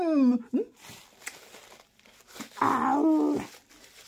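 A woman's wordless hummed 'mmm' sounds while eating: one gliding up and down at the start and another about three seconds in, with faint chewing between.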